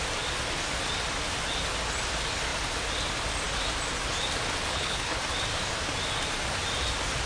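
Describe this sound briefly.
Steady rain falling.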